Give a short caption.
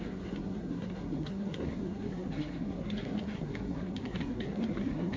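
Large fire burning: a steady low rumble with dense crackling and popping, slowly growing louder.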